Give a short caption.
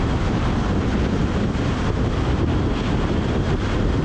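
Loud, steady wind rush on the microphone over the engine and road noise of a KTM 790 Duke motorcycle cruising at highway speed, with a faint high whistle through much of it.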